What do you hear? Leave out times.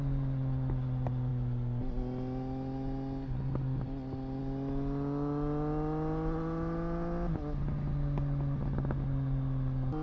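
2024 Triumph Street Triple RS's three-cylinder engine through a Zard titanium exhaust, heard from a mic in the rider's backpack while riding. The engine pitch jumps and drops sharply several times with gear changes and throttle.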